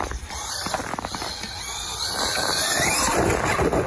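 Traxxas E-Revo 2.0 electric RC truck driving over snow: its motor whines and rises in pitch about three seconds in as it speeds up, over the scrabbling of its tyres on snow and ice.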